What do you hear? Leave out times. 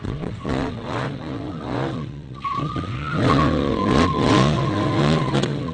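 KTM Duke 790's 799cc twin-cylinder engine revving up and falling back again and again as the rear tyre slides in drifts.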